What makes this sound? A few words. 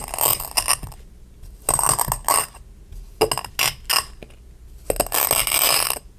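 sand crunching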